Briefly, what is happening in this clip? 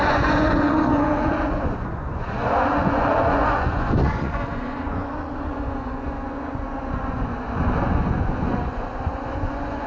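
MJX Bugs 3 Pro quadcopter's motors and propellers in flight, carrying a gimbal and camera, with a steady hum.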